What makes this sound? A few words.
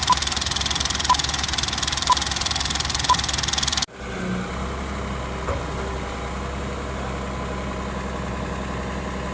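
excavator engine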